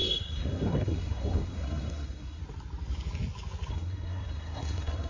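A motorized two-wheeler being ridden, heard from the pillion seat: its engine runs with a steady low rumble under road noise.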